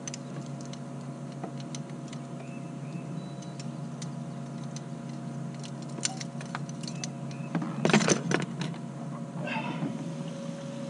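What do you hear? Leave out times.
Electric boat motor humming steadily, with a few clicks, knocks and short rustling bursts from handling gear on the boat.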